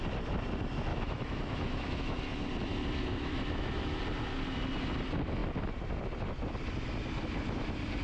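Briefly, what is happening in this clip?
KTM 890 Adventure's parallel-twin engine running under way, its pitch rising and falling with the throttle, under a heavy low wind rumble on the microphone.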